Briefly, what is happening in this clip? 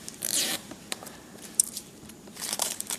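Plastic packaging crinkling and rustling as hands handle a new tablet still wrapped in protective film, with irregular crackles and a short tearing sound.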